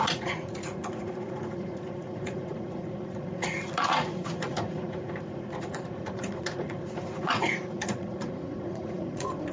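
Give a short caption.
Handling clicks of a plastic two-pole circuit breaker as wires are worked into its terminals.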